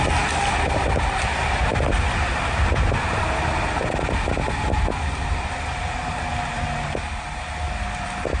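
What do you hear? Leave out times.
Airport people-mover tram running.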